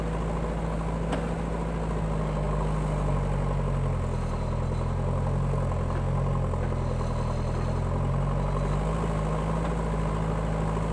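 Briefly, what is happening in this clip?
Diesel engines of a JCB backhoe loader and a tractor running steadily.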